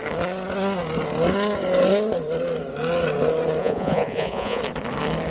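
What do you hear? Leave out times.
A 2017 World Rally Car's turbocharged 1.6-litre four-cylinder engine revving hard past the spectators, its pitch climbing and dropping again and again as the driver accelerates and lifts.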